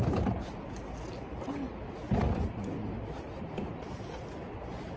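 Coleman dome tent's fabric rustling as it is pulled and fitted into place, with one sharp thump a little over two seconds in.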